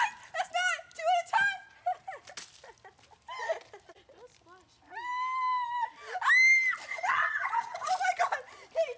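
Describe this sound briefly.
Teenage girls shrieking and laughing as really cold water is dumped from cups onto one of them.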